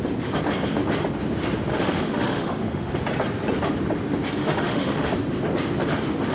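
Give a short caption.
Freight train rolling past, its cars' wheels clicking over the rail joints in a steady clickety-clack.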